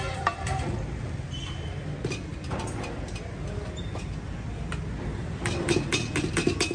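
Steel cookware clinking and knocking: a steel plate and bowls striking the rims of steel pots, with scattered knocks early on and a quick run of clinks about five and a half seconds in, over a steady low rumble.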